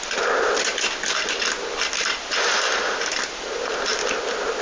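Scattered light clicks and rattles of plastic model railway wagons being handled and set back onto the track by hand, with soft rustling in between.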